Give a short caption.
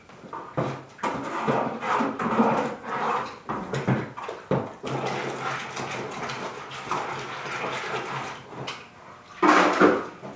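Containers and tools clattering and knocking in a utility sink while glaze buckets are rinsed, with water splashing.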